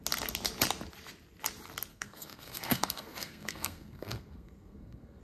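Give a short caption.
Crinkly plastic packet of a strawberry daifuku handled in a gloved hand.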